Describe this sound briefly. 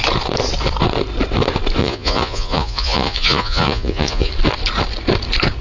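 Ice being bitten and chewed up close, a dense run of sharp, crisp crunches one after another.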